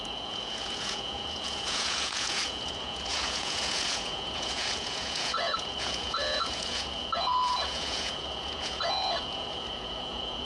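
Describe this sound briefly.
Night woods: a steady high-pitched insect chorus throughout.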